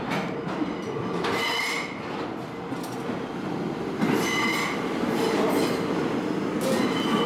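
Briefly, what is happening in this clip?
Pullman-Standard R46 subway train pulling into the station.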